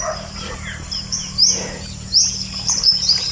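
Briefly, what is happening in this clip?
A carabao (water buffalo) wallowing in a muddy pool, with short bursts of mud sloshing and splashing as it shifts and rolls.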